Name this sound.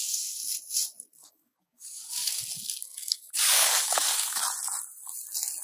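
footsteps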